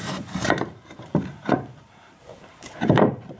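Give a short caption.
An unstained pine board being handled against dark wooden beams.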